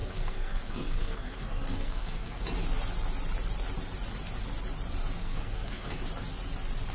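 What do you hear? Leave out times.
Paruppu vadai (spiced chana dal fritters) deep-frying in hot oil in a kadai.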